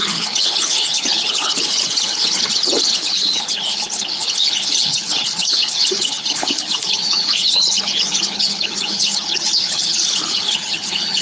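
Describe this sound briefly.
Many small birds chirping and twittering, with faint, scattered crunching and tearing sounds from lions feeding on a warthog carcass.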